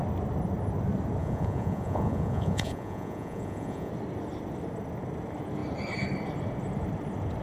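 Steady low rumbling background noise of a large train-station concourse, with one sharp click nearly three seconds in.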